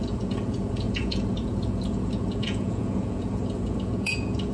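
Metal fork picking wet pickle slices out of a pickle jar and laying them on a burger: small soft wet clicks, then a sharp ringing clink a little after four seconds in.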